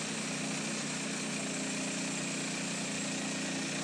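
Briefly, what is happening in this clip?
Woodland Mills HM126 portable bandsaw mill's gasoline engine running steadily under load while the band blade cuts through a large black walnut log.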